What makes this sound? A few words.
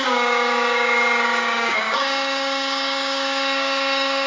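power harrow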